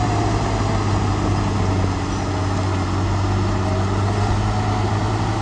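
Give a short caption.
Small crawler bulldozer's diesel engine running under load.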